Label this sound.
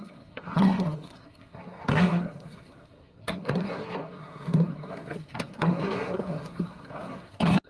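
voice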